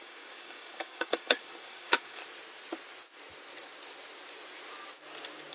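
Scattered sharp metal clicks and taps as screws and a brush cutter's painted clutch housing are handled and fitted, the loudest about two seconds in. A faint low hum comes in near the end.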